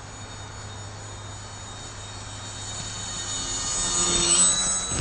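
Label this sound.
model airplane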